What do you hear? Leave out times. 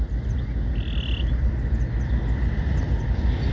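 Loud low rumbling noise that grows steadily louder.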